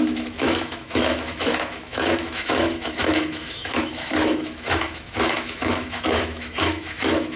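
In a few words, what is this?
ice chewing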